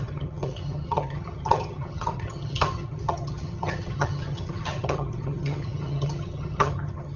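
A ladle stirring frying oil into a lye solution in a plastic bowl for soap: wet sloshing with irregular light knocks and clicks about every half second, over a steady low hum.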